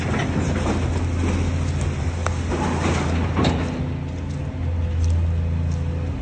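Steady low engine drone from heavy demolition machinery running, with a few sharp knocks and clanks, the clearest about two and a half and three and a half seconds in.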